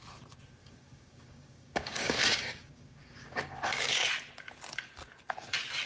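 Handling noise from a monogram canvas pouch and its flat card insert: rustling and scraping in three short bursts as they are moved by hand, starting about two seconds in after a quiet start.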